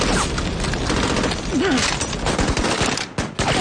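Battle-scene gunfire: a dense, rapid fusillade of rifle and machine-gun shots with no break, amid flames.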